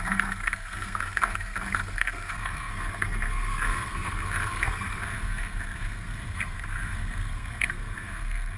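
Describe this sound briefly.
Water rushing and splashing along the hulls of an F18 sailing catamaran under way, with frequent short spray hits. A steady wind rumble sits on the microphone underneath.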